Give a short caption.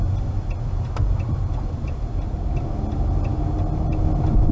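Car interior driving noise: a low road and engine rumble that eases as the car slows.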